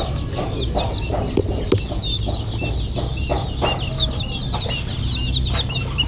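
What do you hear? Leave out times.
A flock of young chickens peeping continuously, with many short, high, falling calls overlapping.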